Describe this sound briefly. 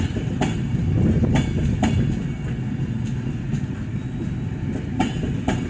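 Passenger train hauled by an EP09 electric locomotive passing close by, with a steady rumble of wheels on rail.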